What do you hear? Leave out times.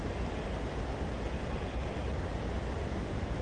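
Steady rushing background noise, heaviest in the low end, with no distinct calls or other events standing out.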